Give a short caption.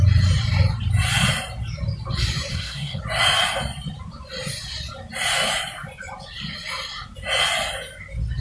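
A man breathing audibly and rhythmically in a chi kung breathing exercise.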